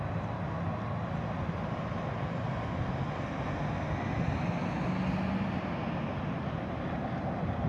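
Steady low rumble of a departing freight train of covered hoppers rolling away in the distance.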